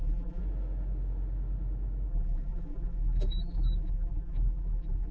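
Steady low road and engine drone heard inside a moving car's cabin while driving. A single sharp click sounds about three and a half seconds in.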